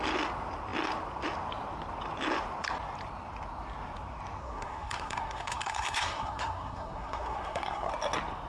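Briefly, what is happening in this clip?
Biting and chewing a dry, raw instant noodle block (科学麵 snack noodles).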